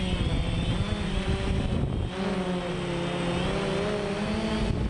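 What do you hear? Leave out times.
DJI Phantom quadcopter's electric motors and propellers buzzing in flight, heard close up from the camera on the drone.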